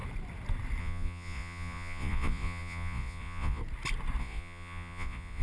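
Kayaks on open water: paddles dipping and water sloshing against the hulls, with two sharp knocks about two and three and a half seconds in.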